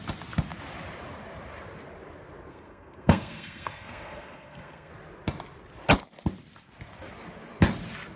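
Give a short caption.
Gunshots on a shooting range.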